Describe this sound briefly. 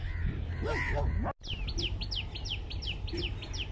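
Birds calling.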